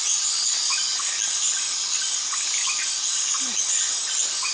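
Night insect chorus of crickets: a dense, steady high-pitched trilling, with many short chirps and clicks scattered through it.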